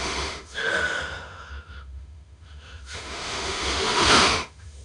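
A man breathing heavily through the mouth: three loud breaths, the last one longer and growing louder before it stops.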